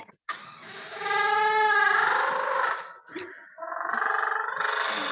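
Construction machinery noise: a motor-driven machine running with a whine that rises and then falls in pitch for about two seconds. It drops briefly to a few knocks, then runs again from about three and a half seconds in.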